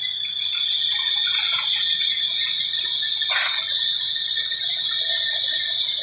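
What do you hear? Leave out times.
Insect chorus droning steadily at a high pitch.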